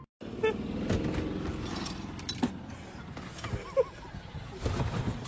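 Golf cart driving across grass: steady running and rumbling noise with a few knocks, and brief voices over it.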